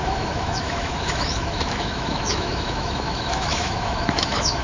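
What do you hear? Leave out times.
Outdoor ambience of steady, droning insect trilling with scattered short bird chirps. Occasional rustles and steps of someone walking through dense brush.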